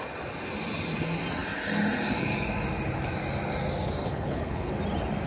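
Wind buffeting the microphone of a moving bicycle, a steady low rumble of air and road noise that swells near the end.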